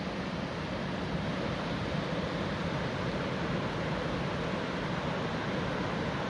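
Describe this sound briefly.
Virginia Hawkins Falls, a multi-tiered waterfall, cascading over rock ledges with a steady, unbroken rush of falling water.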